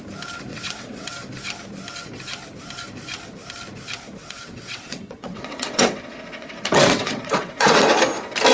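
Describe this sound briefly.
Inkjet ID-card printer printing a tray of PVC cards: the print-head carriage shuttles back and forth with a rapid, regular ticking as the tray steps through.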